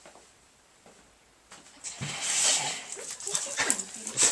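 Excited pit bull-type dog making noises close by: after a quiet start, from about one and a half seconds in, a dense run of short noisy bursts mixed with brief pitched sounds.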